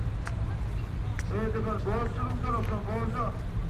Bosporus tour boat and ferry terminal near the Galata Bridge